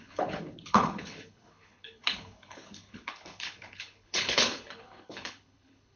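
Irregular knocks, scrapes and rustles from objects in a heap being touched and shifted by hand, loudest about half a second in and again past the middle, over a low steady hum.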